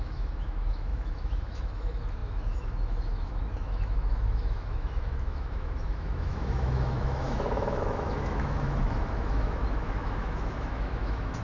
all the mornings of the ... - mar 9 2013 sat
Maribor, Slovenia, 9 March